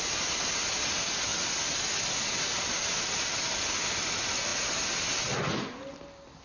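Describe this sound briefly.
Compressed air hissing loudly and steadily as a large off-road tire is inflated on its rim.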